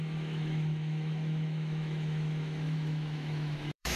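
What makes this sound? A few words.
motor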